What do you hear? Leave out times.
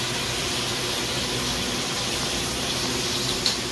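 Onion and garlic sizzling in a pot of hot oil, a steady frying hiss. Several knocks and metallic clinks of pot lids and a spoon are heard.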